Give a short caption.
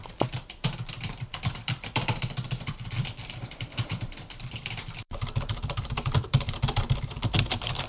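Fast typing on a computer keyboard.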